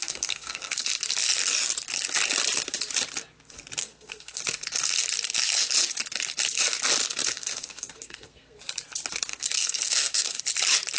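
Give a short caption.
Foil trading-card packs being torn open and their wrappers crinkled, in repeated bursts of crackling with short pauses between packs.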